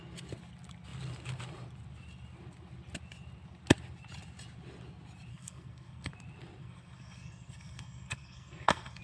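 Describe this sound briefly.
Machete chopping at the roots of a bonsai stock.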